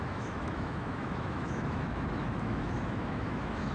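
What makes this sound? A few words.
outdoor ambience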